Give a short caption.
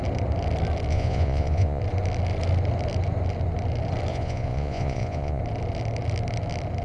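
A vehicle engine idling, heard from inside a demolition derby truck's cab as a steady low rumble.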